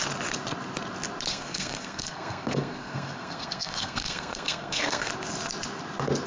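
Hands handling trading cards and plastic card sleeves: irregular short rustles and clicks as cards slide against each other, with a few louder ones through the middle.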